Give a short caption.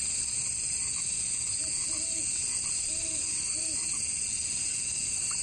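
Frogs croaking in short runs of three or four calls, a few times over, above a steady high chorus of crickets and other insects.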